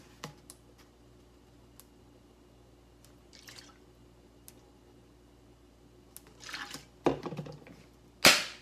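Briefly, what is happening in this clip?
Sharp plastic clicks and knocks from handling a soy sauce bottle with a flip-top cap, opened to pour and the bottle moved about, with a metal spoon clinking against the rice cooker's inner pot. The sounds come in a few separate snaps.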